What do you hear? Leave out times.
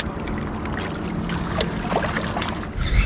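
Small waves lapping and trickling against shoreline rocks, with irregular small splashes and clicks over a steady low rumble.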